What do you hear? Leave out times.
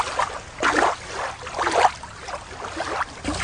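Moving water sloshing and swishing in repeated swells.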